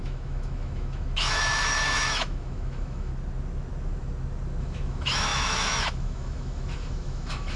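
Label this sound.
drill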